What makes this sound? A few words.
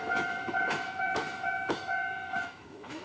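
level crossing bell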